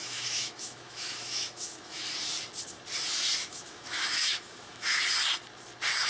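Threaded battery cap of a Nitecore TM26 flashlight being unscrewed by hand, its aluminium threads rasping in a series of short scratchy strokes as the hand regrips, about three full turns in all.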